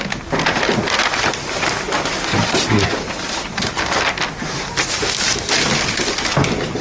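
Sheets of drawing paper rustling and flapping as they are handled, with a few brief, faint voices.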